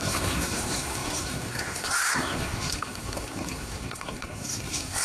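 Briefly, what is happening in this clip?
A flock of house crows cawing: scattered single harsh caws.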